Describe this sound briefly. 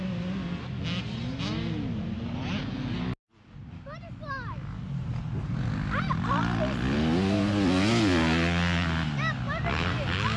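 Several motocross dirt bikes running on the track at once, their engines revving up and dropping off again and again as riders go through the turns and jumps.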